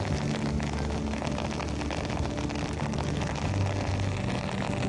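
Shad roe frying in hot bacon grease in a cast-iron skillet, sizzling with many sharp pops and spatters as the roe is turned with a metal spatula. The wet eggs in the roe make the grease pop.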